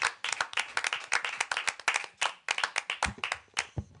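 A small group applauding, steady hand claps that thin out and stop near the end.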